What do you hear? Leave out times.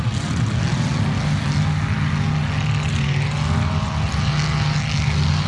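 Mud truck on big tyres running its engine hard through a mud pit: a loud, steady drone whose note shifts a couple of times as the revs change.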